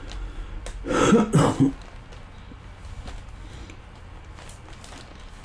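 A person coughing, a quick run of two or three coughs about half a second in, followed by quiet room tone.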